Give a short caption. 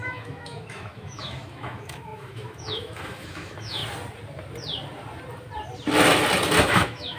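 A few light clicks of thin bamboo sticks being handled on a tiled floor.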